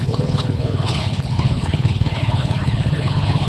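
Outdoor crowd voices and shouts over a steady low rumble.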